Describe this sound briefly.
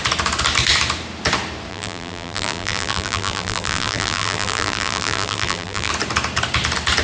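Continuous fast typing on a Rakk Lam-Ang Pro mechanical keyboard: a steady clatter of key presses and keycaps bottoming out, with no pauses.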